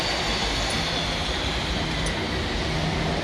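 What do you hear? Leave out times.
City street traffic noise with a steady low engine hum.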